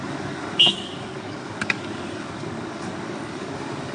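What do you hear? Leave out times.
Steady street traffic noise.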